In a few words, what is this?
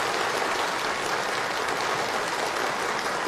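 applause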